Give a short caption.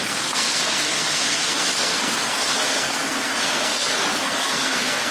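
PFM ZC1 vertical form-fill-seal bagging machine with a 10-head weigher running while it bags almonds. It makes steady mechanical noise.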